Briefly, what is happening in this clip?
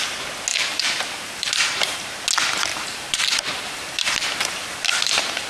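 Rollerski pole tips striking asphalt as skaters pole uphill.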